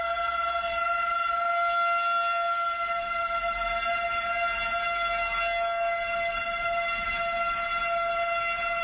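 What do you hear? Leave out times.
Federal Signal Model 5 motor-driven fire siren sounding a short alert as a fire department call-out.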